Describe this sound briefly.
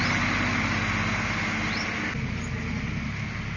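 Isuzu Deca FXZ360 heavy truck's diesel engine running at low speed as the truck and its dump trailer roll slowly past, a steady low hum with a steady hiss over it.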